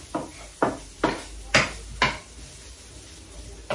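Wooden spatula knocking against a frying pan while stirring onion and garlic as they sauté: six sharp knocks about half a second apart, then one more near the end.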